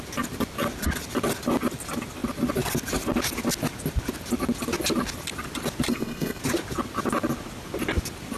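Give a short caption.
A mechanical pencil sketching on paper: soft, scratchy strokes, short and frequent.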